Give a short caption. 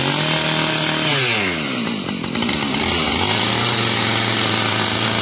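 Husqvarna 545 two-stroke chainsaw revved up again and again in short bursts while carving into a pumpkin, dropping back to a steady idle between some of the bursts.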